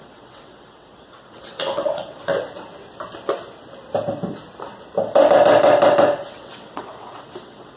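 Knocks and clatters of kitchen items being handled: boxed cream cartons picked up and set down among bottles and containers. The knocks come irregularly from about one and a half seconds in, with a denser, louder run of rattling about five seconds in.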